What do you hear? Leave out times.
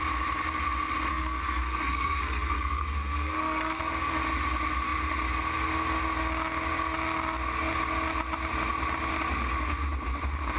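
Tunnel-hull racing jet boat's engine running hard at race speed, heard from the cockpit.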